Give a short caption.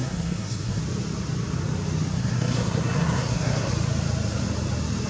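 A motor vehicle's engine running steadily, a low even hum.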